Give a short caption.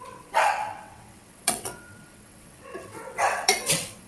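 A dog barking repeatedly, mixed with clanks and clatter of a metal frying pan and a plastic oil bottle being handled on the stove.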